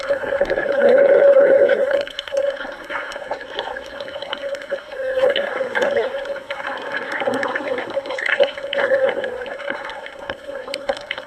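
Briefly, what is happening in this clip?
Muffled underwater sound heard through a submerged camera.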